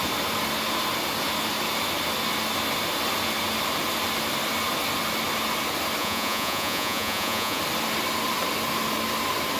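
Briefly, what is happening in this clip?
Steady machine noise: an even rushing drone with a constant hum and a few held tones, typical of running plant machinery or ventilation around a working control cabinet.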